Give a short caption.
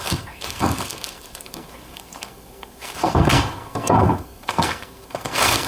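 Cardboard packaging handled out of a box.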